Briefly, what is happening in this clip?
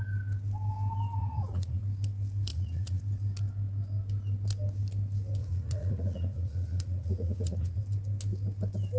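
Pruning shears snipping through the roots of a root ball, a scattered series of sharp clicks over a steady low hum. Birds call during this.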